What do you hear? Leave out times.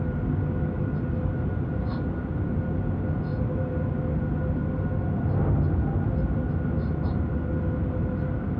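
Cab noise of a BR 186 (Bombardier TRAXX) electric locomotive running at speed: a steady low rumble of wheels on rail with a steady whine from the traction equipment.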